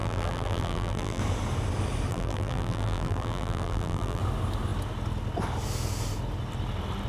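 Motorcycle engines idling with a steady low rumble. A brief hiss about five and a half seconds in.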